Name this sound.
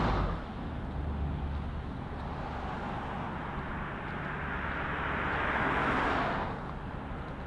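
car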